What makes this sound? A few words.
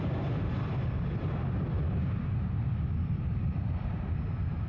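jet engine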